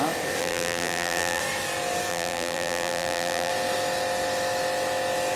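Electric pressure washer running with a steady motor whine and the hiss of its water spray.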